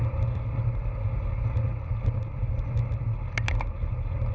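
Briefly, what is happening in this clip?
Wind buffeting the microphone of an action camera on a road bike at racing speed, a steady deep rumble, mixed with tyre noise on asphalt. Scattered sharp clicks and knocks come through it.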